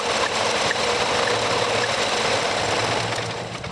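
Metal lathe running, its cutting tool turning a metal tube to make a metal bushing. A high steady whine stops just after the start, and the noise eases off near the end.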